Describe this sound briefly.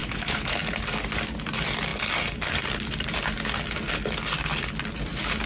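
Small plastic packets of diamond-painting drills crinkling as they are handled and packed into a zip-top plastic storage bag.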